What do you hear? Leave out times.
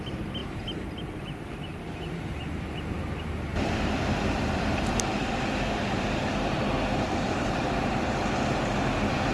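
Car ferry under way: steady engine noise mixed with rushing water, growing steadily louder as the ship approaches.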